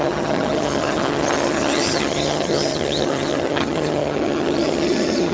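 Electric RC drift cars' motors whining high, the pitch rising and falling several times in quick arcs as the throttle is worked, over a steady loud exhibition-hall din with a low hum.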